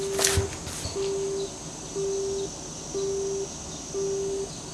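Japanese telephone busy tone from a receiver left hanging off the hook by its cord: a low beep, half a second on and half a second off, five times at one per second. A brief sharp knock or rustle about half a second in.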